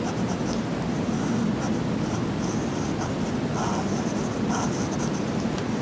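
Pencil scratching on paper in short strokes, in quick runs with brief pauses. The strokes stop shortly before the end.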